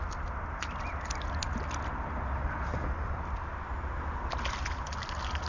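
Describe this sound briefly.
Water sloshing at the canal's edge, with scattered sharp clicks and crackles in three short clusters.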